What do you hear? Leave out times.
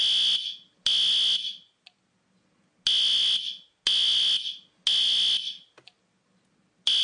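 Fire alarm sounding in the three-beep evacuation pattern.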